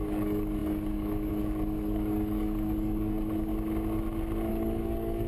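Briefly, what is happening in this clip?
Honda S2000's 2.0-litre four-cylinder engine heard from inside the cabin at track speed.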